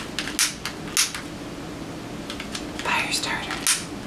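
Long-neck butane utility lighter being clicked repeatedly, its ignition giving sharp clicks about half a second in, just after a second and near the end, with fainter ticks between, as it fails to catch.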